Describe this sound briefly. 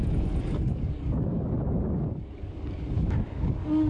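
Wind rushing over the microphone of a camera on a moving bicycle, a loud steady rumble. A few short steady tones sound over it now and then.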